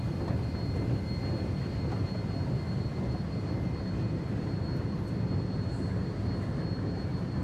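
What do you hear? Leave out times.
Long station escalator running with a steady low rumble.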